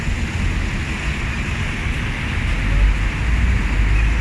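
Street background noise of passing road traffic, with wind rumbling on the phone's microphone. The rumble grows stronger about three seconds in.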